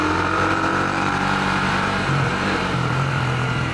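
Yamaha YB125SP's 125 cc single-cylinder four-stroke engine running at a steady road speed under the rider, its pitch easing slightly lower over the few seconds.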